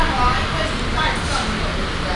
北門市場, Hsinchu City - in the market
At the door of the market, Binaural recordings, Sony PCM D100+ Soundman OKM II
Hsinchu City, Taiwan